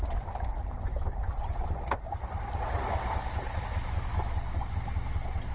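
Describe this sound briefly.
A first-generation Subaru Forester's flat-four engine running rough on only two cylinders after a coil-pack failure, heard from inside the cab as the car moves along the track.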